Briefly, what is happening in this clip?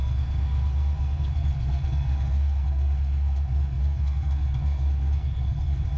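Ford 302 cu in (5.0 L) small-block V8 idling steadily, a deep even running sound with a faint steady high tone on top.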